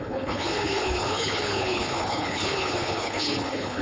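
Small electric balloon pump running, its motor whine slowly sagging in pitch as the balloon fills and jumping back up twice.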